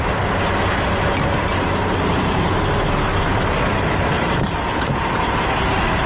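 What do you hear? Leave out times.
Semi truck's diesel engine idling steadily.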